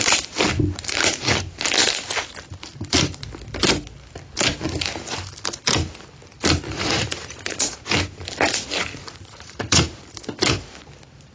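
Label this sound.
slime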